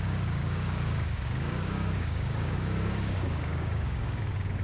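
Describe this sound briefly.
Can-Am Outlander 1000 ATV's V-twin engine running under way, its pitch rising and falling as the throttle is worked.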